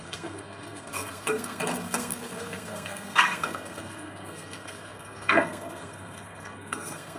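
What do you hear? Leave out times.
Metal spoon scraping and knocking against a kadhai as fried fish fat with onion is scooped out into a bowl, with about five sharp knocks over a soft, steady sizzle of oil.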